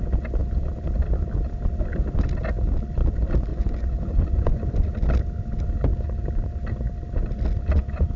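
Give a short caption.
Low rumble and jolting knocks picked up by a camera mounted on a moving wheelchair, with wind buffeting the microphone and a thin steady whine throughout.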